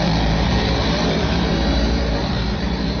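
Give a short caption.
A motor engine running with a steady low hum, slowly getting quieter.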